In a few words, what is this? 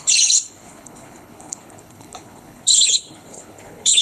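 budgerigar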